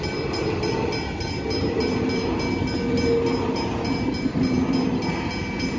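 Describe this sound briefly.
Electric suburban train passing close by over a level crossing.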